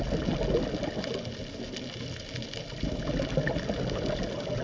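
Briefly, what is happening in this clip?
Scuba regulator exhaust bubbles heard through an underwater camera.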